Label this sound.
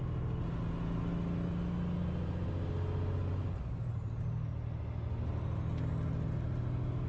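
truck engine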